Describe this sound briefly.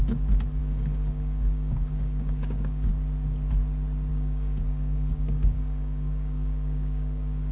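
Barn owl shuffling and scratching in the dry litter of a wooden nest box.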